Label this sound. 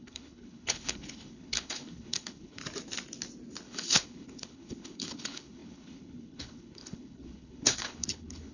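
trading cards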